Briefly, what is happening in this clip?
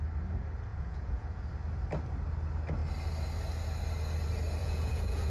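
KiHa 40-series diesel railcar pulling slowly into a station.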